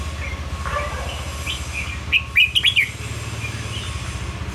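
Red-whiskered bulbul singing: a few soft whistled chirps, then a quick run of loud whistled notes about two and a half to three seconds in. A steady low hum runs underneath.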